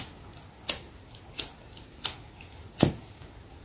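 Disposable cigarette lighter being struck again and again, about five sharp clicks roughly 0.7 s apart with fainter ticks between, as it is worked to light a cigarette.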